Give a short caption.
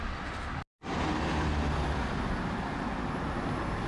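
Outdoor street ambience.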